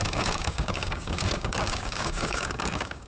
Sound effects > Objects / House appliances
OBJBag-Blue Snowball Microphone, CU Paper, Close Top Nicholas Judy TDC
Closing a paper bag top.
bag, Blue-brand, Blue-Snowball, close, foley, paper, top